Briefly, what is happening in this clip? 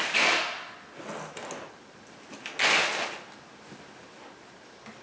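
Bed-frame hardware being handled: two short bursts of rustling and jingling of small metal parts.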